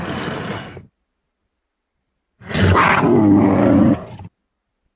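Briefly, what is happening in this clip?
Cougar (mountain lion) vocalizing.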